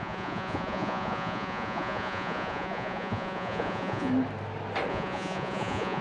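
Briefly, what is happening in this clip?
Steady outdoor background noise with a low hum.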